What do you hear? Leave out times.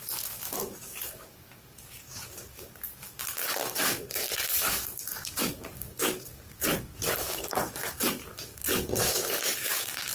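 Thick slime packed with small foam beads being squeezed and stretched by hand, giving dense, irregular sticky crackles and pops.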